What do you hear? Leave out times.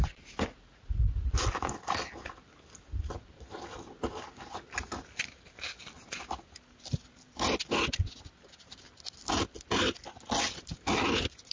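Close-up crackling and clicking of adhesive tape being handled and pressed onto a steel watch bracelet's links.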